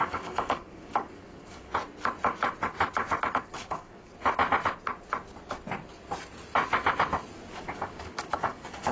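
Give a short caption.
Chef's knife chopping diced tomatoes, red peppers and parsley on a wooden cutting board, mincing them fine. The rapid knife strikes on the board come in quick runs with short pauses between.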